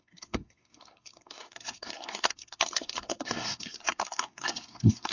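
Plastic wrappers of trading card packs crinkling and tearing as they are handled and ripped open, in a dense crackly run from about one and a half seconds in. A single light knock comes a little under half a second in, and a dull thump near the end.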